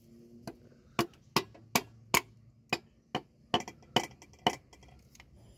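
Piston being tapped down through a ring compressor into a Golf Mk1 engine's cylinder bore: about ten sharp taps, two or three a second, starting about a second in.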